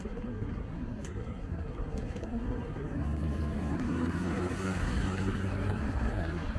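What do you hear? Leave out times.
City street traffic: vehicles running along the road as a steady low rumble.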